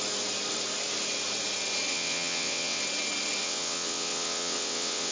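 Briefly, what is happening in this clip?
Electric drill clamped in a vise running steadily, spinning a cloth buffing wheel as the knife's metal finger guard is held against it and polished.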